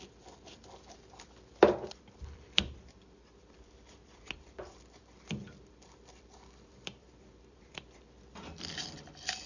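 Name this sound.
kitchen handling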